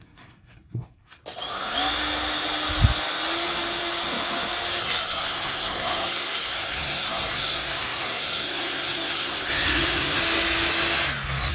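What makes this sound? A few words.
electric drill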